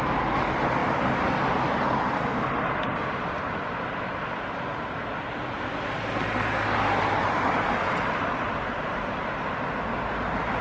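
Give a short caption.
Alfa Localo city buses on the Volvo B7RLE chassis driving past, their diesel engines running with a steady drone that swells as each bus comes close, over road and traffic noise.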